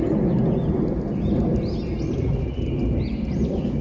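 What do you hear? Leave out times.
Birds chirping: short arching chirps repeated throughout.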